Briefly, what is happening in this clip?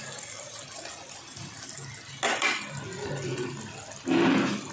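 Fish curry in a clay pot bubbling and sizzling as it simmers down, with indistinct voices talking in the background.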